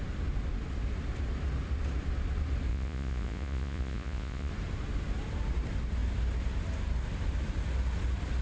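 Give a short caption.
Severe thunderstorm wind and rain.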